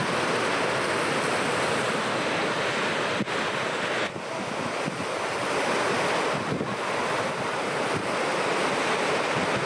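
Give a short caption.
Ocean surf: heavy waves breaking and churning whitewater, a steady rushing wash with wind buffeting the microphone.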